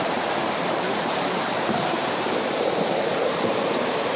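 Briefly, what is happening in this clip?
Muddy flash-flood torrent rushing down a rocky stream channel: a loud, steady rush of churning water.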